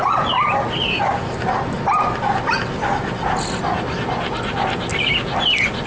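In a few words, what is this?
dog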